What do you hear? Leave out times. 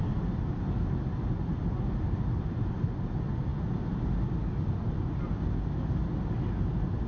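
Steady cabin noise inside a Boeing 757-200 on final approach: jet engine and airflow rumble, mostly low and unchanging.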